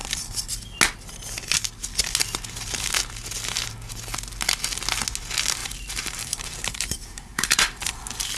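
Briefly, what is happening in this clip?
Blocks of dyed gym chalk crushed and crumbled by hand: continuous crunching and crackling, with a few sharp, loud snaps as larger pieces break apart.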